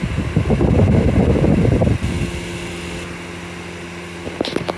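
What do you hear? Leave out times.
Sound of a VHS tape playing through a TV speaker over a steady low hum.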